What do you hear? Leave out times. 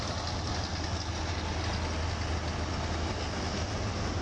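Claas Senator combine harvester running while cutting wheat.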